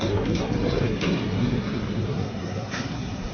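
Indistinct chatter of people in a buffet dining room, with a few sharp clicks, the clearest about two and a half seconds in.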